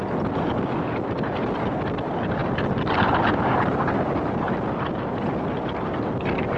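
Steady road and wind noise from a car driving along, with a louder rush of noise about two and a half seconds in.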